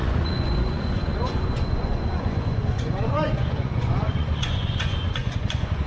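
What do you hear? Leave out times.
Busy street noise: a steady low traffic rumble under scattered background voices and occasional sharp clicks.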